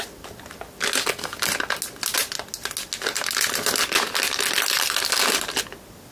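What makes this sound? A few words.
plastic bag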